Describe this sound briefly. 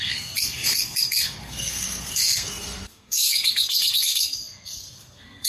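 A cageful of peach-faced lovebirds chattering: bouts of rapid, high-pitched chirps.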